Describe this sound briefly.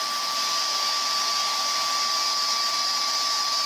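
Handheld hair dryer running steadily, a rush of blown air with a steady thin whine over it.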